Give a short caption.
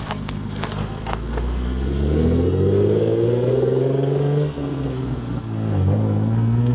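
Hyundai Genesis Coupe 3.8's V6 through an aftermarket cat-back exhaust, accelerating and revving in several pulls past the listener. The pitch climbs and falls back with each gear change.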